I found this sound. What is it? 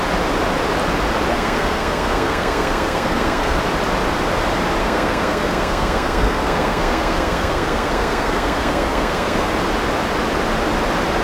Soundscapes > Urban
Subject : Recording the Church bell of Esperaza form the bins area. Sennheiser MKE600 with stock windcover P48, no filter. Weather : Clear sky, little wind. Processing : Trimmed in Audacity.